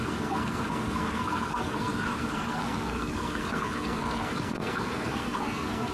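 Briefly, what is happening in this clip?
Steady trickle of water from a turtle tank's aquarium filter.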